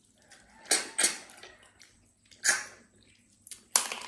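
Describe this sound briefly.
Close-up eating sounds of snail curry eaten by hand.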